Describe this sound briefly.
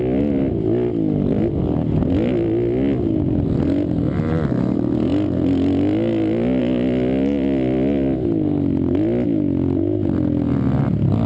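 Sport quad's engine heard close up from the machine itself, running hard and revving up and down over and over as the rider works the throttle and shifts through the race. Frequent knocks and rattles from the rough dirt track come through over it.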